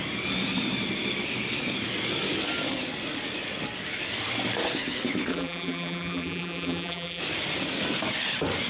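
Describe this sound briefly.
Small DC motors and gearbox of a Tamiya tracked robot chassis whining as it drives, the pitch wavering up and down as it speeds up and turns.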